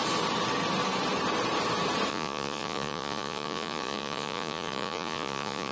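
Steady background room noise: an even hiss with a faint, steady high hum running through it, and no distinct events.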